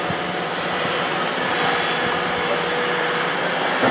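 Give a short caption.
Volvo EC700B LC crawler excavator's diesel engine running steadily under load through a dig-and-lift cycle in broken limestone. A few sharp knocks of bucket and rock come through.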